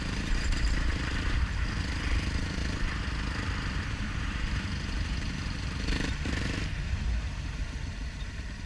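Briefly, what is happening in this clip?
A Yamaha dirt bike's engine running under way, its note shifting as the throttle is worked, over a heavy low rumble of wind on the camera microphone.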